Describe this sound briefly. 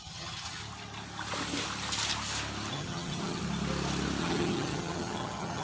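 Water sloshing and splashing as a man wades through a muddy, flooded channel while working a cast net.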